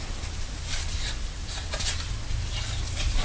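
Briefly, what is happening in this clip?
Paper baseball cards being flipped through in the hand: faint soft flicks and slides of card on card.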